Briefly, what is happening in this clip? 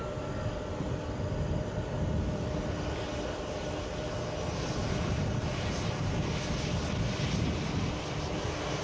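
Airbus A320-200 jet engines running as the airliner moves along the runway: a steady multi-tone whine.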